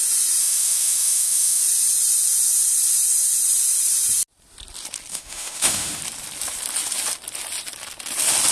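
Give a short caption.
Band sawmill running.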